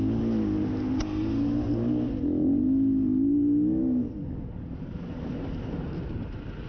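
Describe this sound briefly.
Gas Gas 350F four-stroke enduro motorcycle engine under load on a sandy trail, revving up and down with the throttle and easing off briefly a few times.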